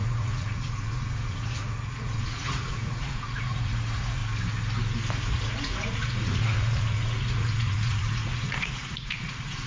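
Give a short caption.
A toilet running: water hissing steadily as the tank fills.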